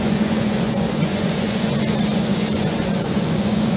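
Automotive paint spray gun hissing in several short spurts, over the steady hum of the paint booth's fans.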